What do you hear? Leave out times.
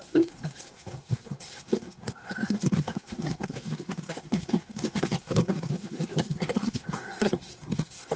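Graham crackers and a plastic container being handled, with many short taps and clicks as crackers are laid in layers. Short pitched calls sound in the background.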